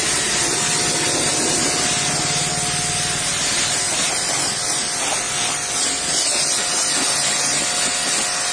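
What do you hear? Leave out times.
Pressure washer spraying a high-pressure water jet onto a car's bodywork and wheel, a steady hiss, with the washer's pump motor humming underneath.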